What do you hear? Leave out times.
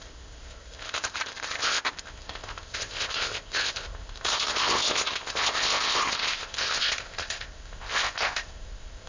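Crinkling of a plastic anti-static shielding bag as circuit boards are slipped into it, in two long spells, with scattered clicks from the boards being handled and pulled from a card cage.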